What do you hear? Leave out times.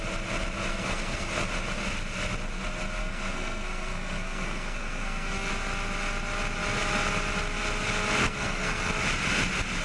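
V8-swapped Porsche 944 heard from inside the cabin at full-throttle acceleration in a drag race. The engine note climbs in pitch through the gears.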